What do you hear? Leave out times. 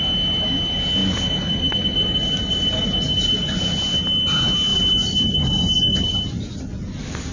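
MEI hydraulic elevator car running.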